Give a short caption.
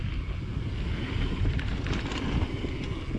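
Wind buffeting a GoPro Hero 7 Black's microphone as a mountain bike rolls fast down a dirt flow trail, with tyre rumble on the dirt and the bike clattering over bumps.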